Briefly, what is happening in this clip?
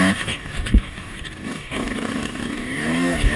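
Yamaha YZ125's 125 cc two-stroke single-cylinder engine revving hard under acceleration, its pitch climbing steeply and dropping back again and again as the rider opens the throttle and shifts.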